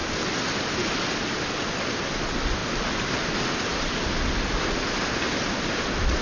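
Steady, even hiss of background noise, with a brief low thump about three-quarters of the way through.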